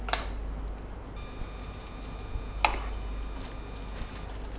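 Spoon scraping thick chocolate mousse off into a plastic piping bag, two short scrapes about half a second and two and a half seconds in, over a low steady hum. A faint high steady tone comes in about a second in and stops near the end.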